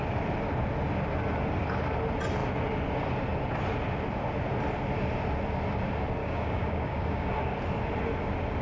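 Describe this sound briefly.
Steady low rumble of an underground Métro station.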